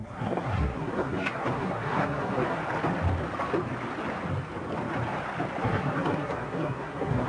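Wind rushing over the microphone on an open boat at sea: a steady noise with low rumbling buffets now and then, over the wash of the sea.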